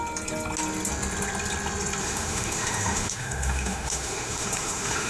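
Steady bubbling and splashing of water in an aquarium, driven by a small DIY 3.7-volt air pump aerator running at its highest speed, with a few sharp ticks.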